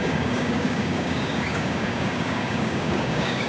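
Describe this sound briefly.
Freight train's covered hopper cars rolling past steadily, their steel wheels clicking and clattering over the rail joints.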